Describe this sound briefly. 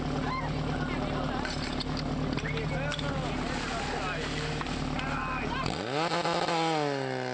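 Portable fire pump engine running.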